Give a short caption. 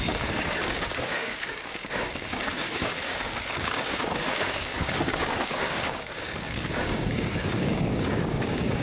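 Wind buffeting a helmet-mounted camera while mountain bike tyres roll fast over dirt and dry leaves on a downhill trail, with frequent knocks and rattles from the bike over bumps.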